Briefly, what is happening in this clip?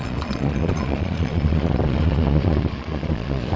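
Wind buffeting the phone's microphone on a moving motorcycle, a steady loud rumble with road and traffic noise underneath.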